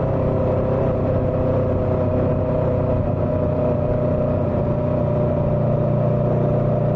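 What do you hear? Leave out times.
Motorcycle engine running under way, heard from on the bike, its note holding steady and easing slowly lower.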